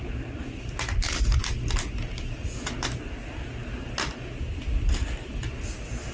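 Small plastic balls of a toy pool table clicking against each other and the plastic rack as they are set into the triangle by hand: a quick cluster of clicks about half a second in, then single clicks every second or so, fainter near the end.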